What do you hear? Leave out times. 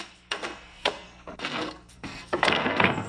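Framing hammer driving nails into OSB roof sheathing: a run of sharp wooden knocks at irregular intervals.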